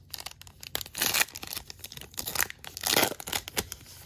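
A foil trading-card pack wrapper being torn open and crinkled by hand, in a series of rips, the loudest about a second in and again about three seconds in.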